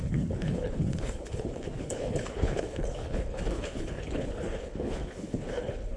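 Footsteps of a person running, a quick uneven series of thuds with gear jostling, over a heavy low rumble on the microphone.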